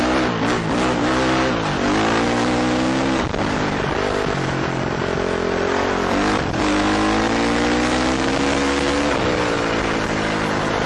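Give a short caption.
KTM 450 four-stroke dirt bike engine riding a trail, revving up and easing off again and again as the rider works the throttle and gears.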